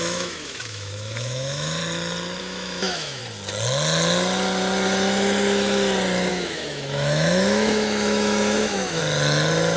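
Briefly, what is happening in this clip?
Caterpillar D6R XL bulldozer's diesel engine running hard.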